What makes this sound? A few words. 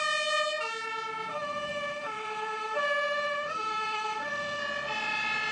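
siren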